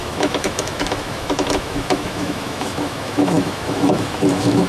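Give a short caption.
Small screws with washers being driven by hand with a screwdriver through a plastic hood bug deflector into plastic push-pin clips: scattered light clicks and rattles.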